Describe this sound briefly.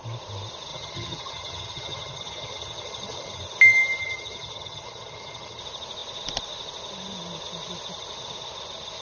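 Steady high-pitched insect chorus, cricket-like.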